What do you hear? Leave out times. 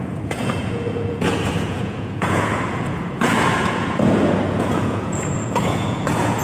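Badminton rally.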